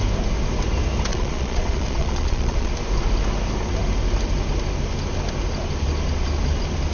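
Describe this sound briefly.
Pontiac Trans Am driving, heard inside the cabin: a steady engine and road rumble. A faint high whine comes and goes a few times; the car has a noise from its fan belt.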